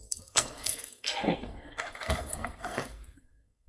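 Beads and costume jewelry clicking and clinking together as a heavy three-strand bead necklace and the pile around it are handled, in a string of short, light rattles.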